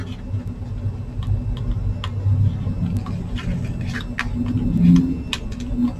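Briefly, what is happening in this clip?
Paper being handled: scattered light clicks and rustles as a paper cut-out is fitted into an envelope pocket on a collage page, over a faint low hum.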